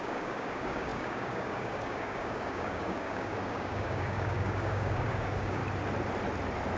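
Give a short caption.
Mountain stream rushing over rocks, a steady, even sound of running water.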